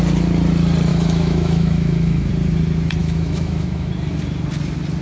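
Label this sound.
vehicle engine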